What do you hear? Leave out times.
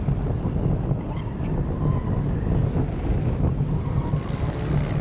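Enduro race car driving on the track, its engine running steadily under a low rumble of road and wind noise heard from inside the car.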